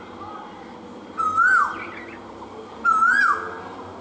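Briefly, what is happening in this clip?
A bird calling repeatedly.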